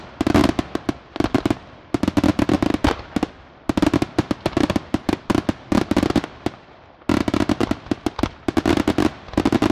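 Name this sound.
fireworks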